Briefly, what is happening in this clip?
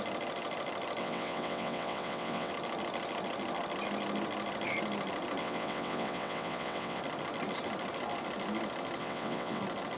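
Vintage toy electromagnetic solenoid motor running steadily on 3 volts, its solenoid driving a brass flywheel with a rapid, even ticking.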